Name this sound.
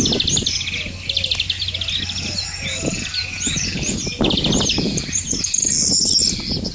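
hoe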